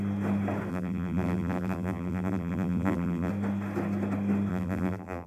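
Daewoo DWD-FT1013 front-loading washing machine tumbling a wet load during a cotton 40°C wash: a steady motor hum with the sloshing and splashing of laundry in water. It stops suddenly about four and a half seconds in as the drum comes to rest.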